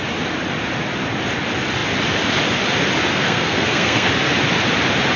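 Steady rush of ocean surf breaking on the shore, with no distinct events.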